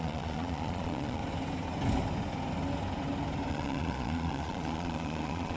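Diesel engines of a JCB 3DX backhoe loader and a farm tractor running steadily at low revs. One brief thump about two seconds in.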